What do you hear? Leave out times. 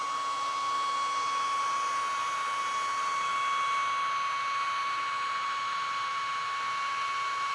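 Handheld hair dryer running steadily, blowing a column of air straight up, with a steady high whine over the rush of air.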